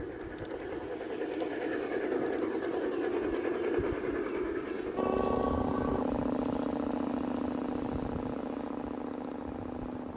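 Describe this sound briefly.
A 1:25-scale garden-railway model railcar running on outdoor track, its electric motor and gearing giving a steady humming whine with light ticking from the wheels.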